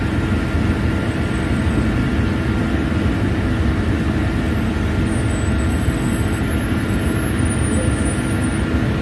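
Steady drone of drilling-rig machinery on the rig floor: a constant low hum with a couple of faint steady whines above it.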